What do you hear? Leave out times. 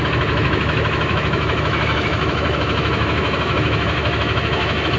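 Tata Prima tipper truck's diesel engine idling steadily.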